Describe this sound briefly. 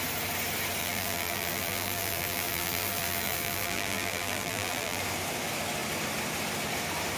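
Vertical band sawmill running with a loud, steady whir.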